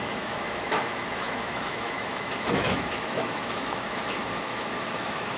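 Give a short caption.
Steady hiss and hum of cooking at a street toast stall's griddle, broken by a few sharp knocks and clinks of utensils.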